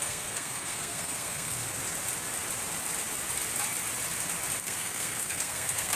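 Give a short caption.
Heavy rain falling onto a wet paved street and puddles.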